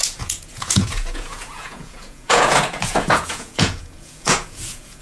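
A hockey card box being handled and opened with gloved hands: a few short knocks and clicks against the table and box, the loudest about halfway through.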